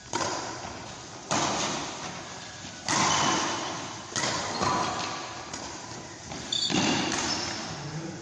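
Badminton rackets striking a shuttlecock in a rally: five or six sharp smacks about a second or so apart, a close pair near the end, each followed by a long echo in the large hall.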